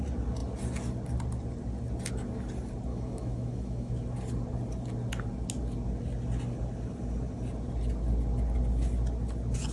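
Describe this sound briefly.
Hands working tiny metal brads into card stock: faint clicks and scrapes of paper and metal.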